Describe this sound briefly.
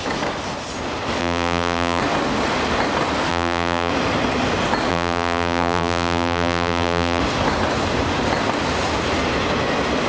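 Freight train of autorack cars rolling past: a steady, loud rolling noise of steel wheels on rail.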